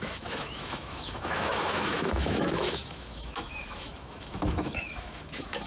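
A backpack being pulled out of a cardboard box: a rustling, sliding scrape of packaging for about a second and a half with a thump in the middle, then a few light clicks and knocks as the pack is handled. Faint bird chirps sound in between.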